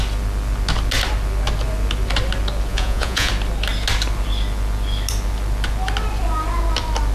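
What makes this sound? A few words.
computer keyboard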